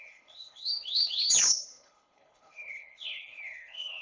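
Double-collared seedeater (coleiro) singing two phrases of quick, slurred whistled notes. The first phrase is the louder, peaking about one and a half seconds in; the second comes near the end.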